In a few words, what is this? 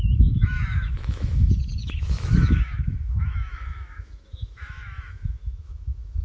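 birds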